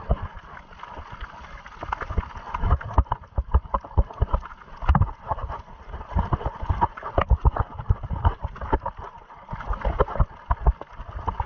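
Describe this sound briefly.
Mountain bike riding over a rough, stony trail: a constant irregular clatter of knocks and rattles from the bike, over a steady rushing hiss of tyres and air.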